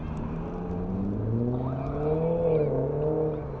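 A motor vehicle engine running close by, its note climbing slowly and then easing back down. A man's voice starts right at the end.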